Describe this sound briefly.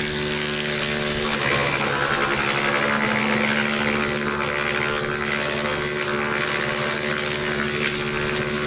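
Stationary 11 kW, 400 V electric wood chipper running with a steady hum while it chips a long branch fed into its hopper.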